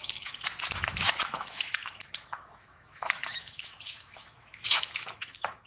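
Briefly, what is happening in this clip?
Young macaques calling.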